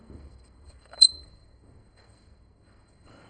17.11.2008 15:00 nach drehen des würfels (piep) wird jeweils eine andere funktion aktiviert (temperatur-, zeit-, datums-anzeige, wecker) / multi mode cube, displays time, date, temperature, makes a little sound when turning